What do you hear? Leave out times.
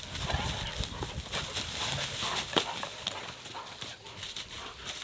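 Several young dogs play-fighting, with low growls and scuffling paws and bodies in the grass.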